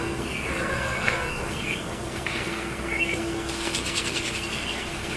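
Birds chirping: short, high chirps scattered through, over a faint steady hum.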